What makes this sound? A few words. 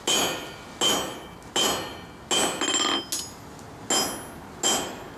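hammer on anvil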